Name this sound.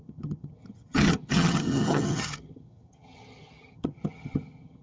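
power drill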